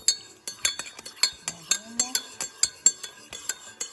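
Metal spoon clinking rapidly against the inside of a ceramic coffee mug while stirring milk into coffee, about four or five ringing clinks a second.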